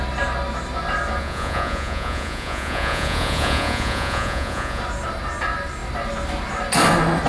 Sec., Xiwan Rd., Xizhi Dist. - a small factory
In a small factory next to the road
Binaural recordings
Sony PCD D50